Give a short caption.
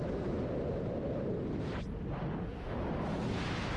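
Freefall wind rushing and buffeting hard over a skydiving camera's microphone, loud and unbroken, thinning briefly now and then as the flyer's position in the airflow changes.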